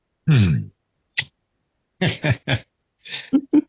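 A person lets out a long audible sigh that falls in pitch, followed by a click and then short bursts of laughter in quick pulses.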